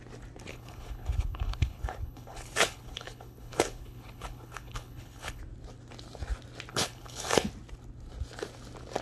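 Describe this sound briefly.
Tape-wrapped package being picked at and torn open by hand: irregular crinkling and short rips of layered tape and plastic.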